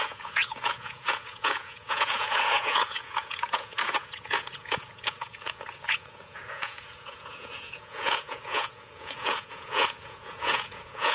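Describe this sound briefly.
Close-miked chewing of crunchy frozen shaved ice in big mouthfuls.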